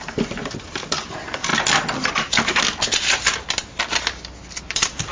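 An irregular run of light clicks and scratchy rustles of paper and stamping supplies being handled on a worktable.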